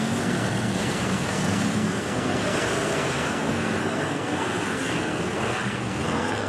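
Several BriSCA F1 stock cars' V8 engines running hard in a race, overlapping, their pitch rising and falling as the cars accelerate and ease off.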